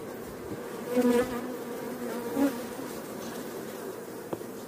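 Honeybees humming around an opened hive, a steady buzz of many bees that swells briefly about a second in. A single light click sounds near the end.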